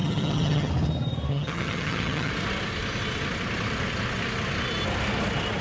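Motor vehicle engine running with a low hum, which cuts off abruptly less than two seconds in. A steady rushing street noise follows.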